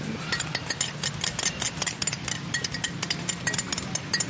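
A utensil clicking rapidly and irregularly against a bowl as something is whisked by hand, over a steady low hum.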